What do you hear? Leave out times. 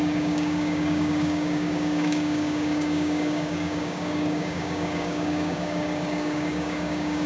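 Chairlift terminal machinery running with a steady, loud hum: one constant low tone over a lower mechanical drone.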